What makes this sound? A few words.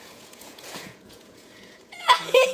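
laughter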